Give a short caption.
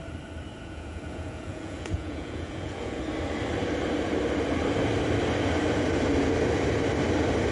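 Metro Trains Melbourne suburban electric train approaching and running past on the adjacent track.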